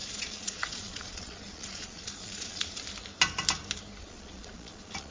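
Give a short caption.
Chopped onions sizzling in hot oil in a karahi, being fried toward golden brown, as a wooden spoon stirs them. The spoon knocks and scrapes against the pan now and then.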